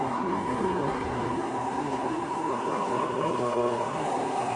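Electric motor of a Sandt hydraulic clicker press spinning up after switch-on, a whine rising in pitch as it comes up to full speed. Under it is the steady hum of the rotary phase converter that feeds it 220 V single-phase power.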